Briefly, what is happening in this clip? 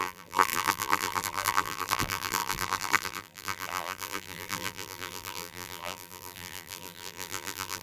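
Chickens clucking, with many short calls that rise and fall in pitch.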